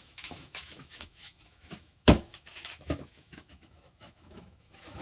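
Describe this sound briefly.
Large cardboard box being opened by hand: cardboard flaps and sides rubbing and scraping in uneven stretches, with two sharp knocks.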